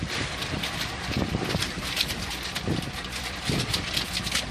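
Outboard motor idling with a steady low hum and wind on the microphone, under irregular knocks and clatters as a lobster pot is handled and emptied of western rock lobsters.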